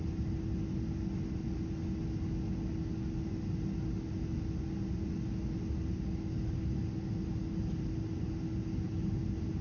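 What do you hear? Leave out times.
Boeing 767-300ER's turbofan engines idling, heard from inside the cabin: a steady low rumble with a constant hum.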